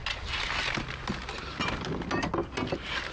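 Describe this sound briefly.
Household junk in a hard-rubbish pile clinking and knocking as it is shifted about by hand.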